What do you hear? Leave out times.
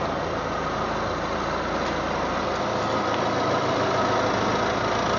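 Steady running noise of a motor vehicle's engine.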